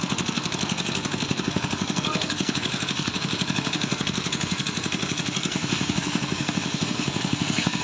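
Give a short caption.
Small engine-driven water pump running steadily, with the hiss of the high-pressure jet from its hose spraying into the mud pit.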